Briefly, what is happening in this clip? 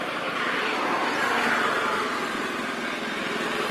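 Steady outdoor traffic-like noise.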